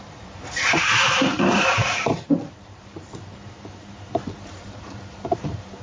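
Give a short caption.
Scattered clicks and knocks of hands handling the opened Acer Aspire One netbook's casing and motherboard, over a faint steady hum.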